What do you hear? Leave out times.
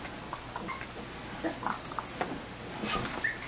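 Small dogs playing with a hanging ball toy: scuffling and rustling.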